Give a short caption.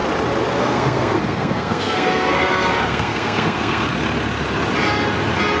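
Engines of old classic lorries running as they drive slowly past in a convoy, mixed with general street traffic.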